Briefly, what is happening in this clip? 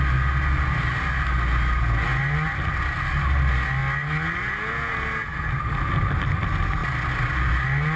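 Snowmobile engine running at speed, its revs rising and falling again and again as the throttle is worked.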